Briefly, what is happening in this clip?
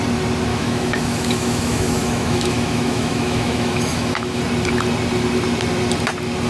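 Steady mechanical hum that holds a few fixed pitches.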